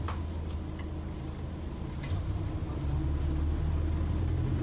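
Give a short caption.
Cabin noise inside an ADL Enviro 400H MMC diesel-electric hybrid double-decker bus on the move.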